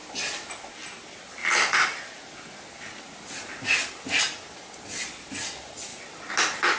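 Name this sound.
cat scratching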